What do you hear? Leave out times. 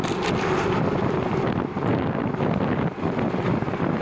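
Wind rushing and gusting over the microphone of a bicycle-mounted camera while riding in strong wind.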